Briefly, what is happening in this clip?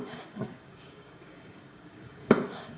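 Knife slicing through a block of tempeh and knocking against a wooden cutting board.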